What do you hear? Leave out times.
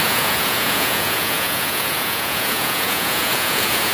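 CNC plasma torch cutting through 30 mm steel plate: the arc and its gas jet make a loud, steady hiss.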